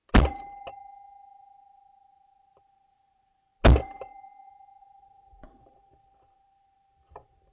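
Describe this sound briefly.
Three shotgun shots.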